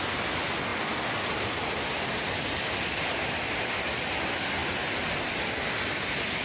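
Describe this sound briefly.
Steady rushing of a tall waterfall plunging into its pool, an even wash of falling water.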